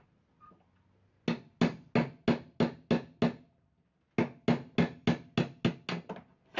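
Hammer blows driving the ball bearing off a cordless drill motor's armature shaft. They come as sharp strikes about three half a second in two runs of around seven, with a pause of about a second between them, then a last pair near the end.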